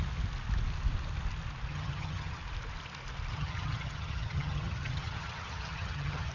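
Steady rushing water, as of a stream or waterfall, with an uneven low rumble underneath that eases off in the second half.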